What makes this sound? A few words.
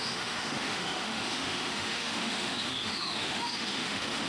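birds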